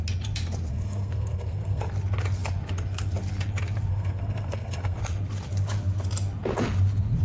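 Light, irregular clicks and taps of metal tools and fixture parts being handled at the valve area of a Lycoming O-320 cylinder, a little louder about six and a half seconds in, over a steady low hum.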